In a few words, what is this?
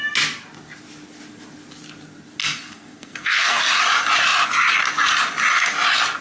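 cat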